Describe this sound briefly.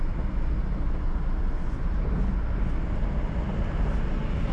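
Goods truck's engine and road noise heard from inside the cab while driving, a steady low rumble.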